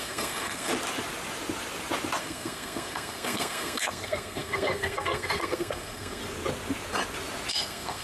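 Scattered metal clicks and clinks of a hand wrench and engine parts being handled while bolts are fitted on a diesel engine's cylinder head, with a run of short ringing clinks near the middle and a few sharper taps later on.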